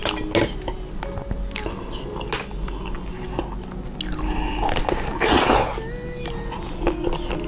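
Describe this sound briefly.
A person chewing and biting mousse cake.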